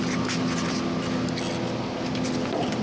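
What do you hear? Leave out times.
Hobby knife blade slicing and scraping through closed-cell Minicell foam in short scratchy strokes, over a steady low hum.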